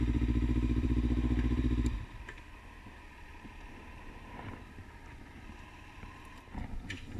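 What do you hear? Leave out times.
Sport motorcycle engine running steadily at low revs.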